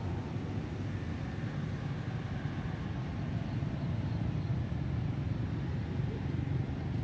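Steady low rumble of outdoor background noise, even throughout, with no distinct single event.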